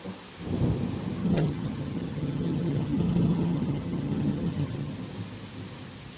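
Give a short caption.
Heavy rain falling steadily, with thunder.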